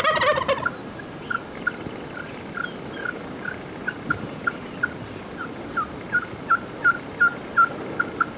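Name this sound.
turkey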